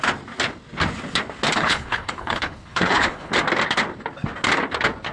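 Dense, irregular knocking and rattling as the Starlink dish and the phone are handled on a corrugated metal roof, the loudest clusters about one, two and three seconds in.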